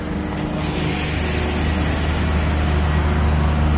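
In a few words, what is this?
engine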